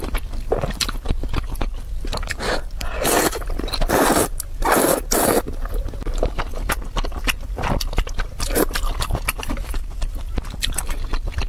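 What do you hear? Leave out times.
Close-miked eating sounds: noodles slurped and soft food chewed with wet mouth noises, coming in many short, irregular bursts.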